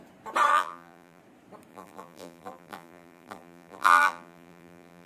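Aseel hen pecking grain from a feeder pan, making a run of light, quick ticks. Two loud clucks come about half a second in and again about four seconds in.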